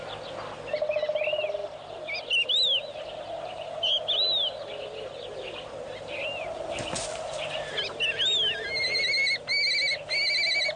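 Short arching bird chirps at intervals, then from about nine and a half seconds in rapid runs of repeated shrill calls from common kestrels at the nest, with the female arriving among her downy chicks.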